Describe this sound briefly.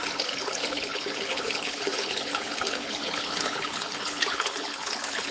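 A thin stream of water trickling and splashing down over rocks into a small rock pool: a steady, even hiss with many small splashes.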